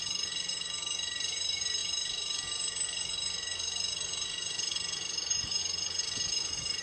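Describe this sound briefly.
BB 67400 diesel locomotive running slowly at the head of a heavy freight train.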